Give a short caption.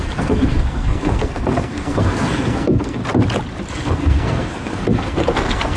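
Water slapping and sloshing against the hull of a small fishing boat, with wind buffeting the microphone.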